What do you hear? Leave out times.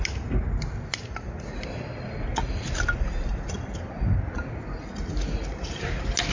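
Scattered light clicks and knocks of thin dry wooden kindling sticks being handled and stacked on the ground to build a small fire.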